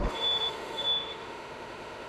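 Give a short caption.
Yanmar ViO55 mini excavator's 47-horsepower diesel engine running under hydraulic load, heard loud and close from the arm.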